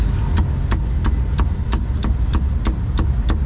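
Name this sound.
cleaver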